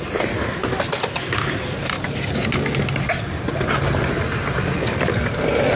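Skateboards rolling on a concrete skate bowl, with scattered sharp clacks of boards and trucks. Near the end a board rolls close by and the rolling noise swells louder.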